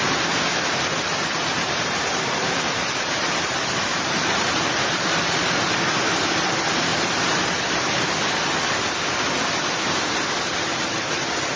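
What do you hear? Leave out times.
Yarn doubling (twisting) machine running, its rows of spindles and rollers making a steady, even rushing noise.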